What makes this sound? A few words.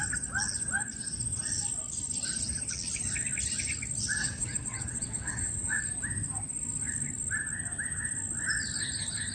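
animal calls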